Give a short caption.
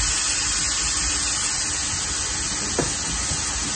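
Air hissing steadily out of a bicycle tyre valve, slowly fading as the tyre goes down; the tyre is being let down to re-seat it after it went on crooked.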